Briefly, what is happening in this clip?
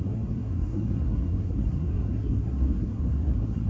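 Cabin noise inside a Boeing 737-800 taxiing: a steady low rumble from its CFM56-7B turbofan engines at low power, with faint whining tones above it.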